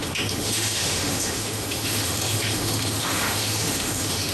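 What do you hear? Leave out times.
Masala-coated fish pieces deep-frying in hot oil in an aluminium wok: a steady sizzling hiss with crackling and popping, rising as pieces go into the oil.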